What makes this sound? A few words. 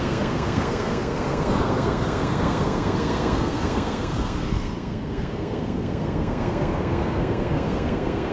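ocean surf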